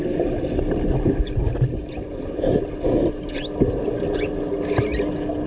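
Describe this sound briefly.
Muffled underwater noise of a swimming pool picked up by a submerged camera.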